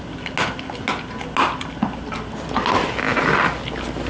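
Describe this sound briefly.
A dog chewing a hard dog treat, with irregular sharp crunches and short pauses between bites.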